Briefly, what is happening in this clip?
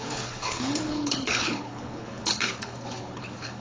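A metal spoon and chopsticks clinking and scraping against a metal bibimbap bowl as the rice and vegetables are mixed, in quick irregular clinks. A steady low hum runs underneath.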